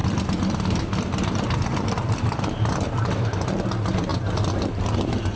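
A vintage V8 race car running at low revs as it rolls slowly past close by: a loud, deep, steady engine note with a rough, crackly edge.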